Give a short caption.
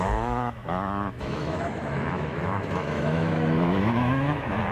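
Vintage twinshock motocross bike engine revving as the rider accelerates and shifts gear, its pitch climbing in repeated rising sweeps.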